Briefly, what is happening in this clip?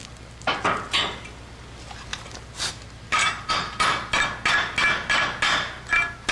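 Oxy-acetylene cutting torch hissing steadily with its cutting oxygen jet on, washing a nut off a bolt down to the threads.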